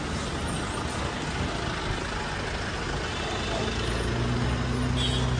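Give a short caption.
Vehicle engines running amid steady road noise.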